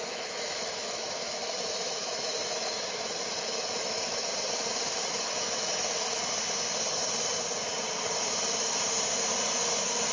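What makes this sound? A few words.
model jet turbine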